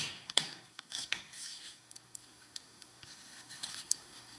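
Small sharp clicks and taps of miniature ball bearings being handled and pressed by hand into an aluminium steering knuckle, a few scattered ticks with the loudest about half a second in.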